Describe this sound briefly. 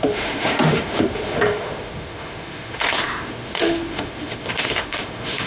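Hands working a cap onto a hat heat press.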